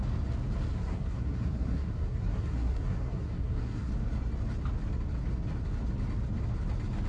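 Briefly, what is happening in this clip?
A car driving along an unpaved road, heard from inside the cabin: a steady low rumble of engine and road noise.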